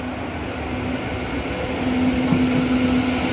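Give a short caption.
South Western Railway Class 707 electric multiple unit drawing into the platform, its rail and running noise growing steadily louder as it nears, with a steady low electric hum.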